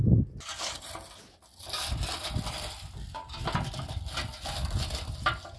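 Footsteps on loose stones, then dry twigs and brush crackling and crunching as they are handled and pressed into a clay dish.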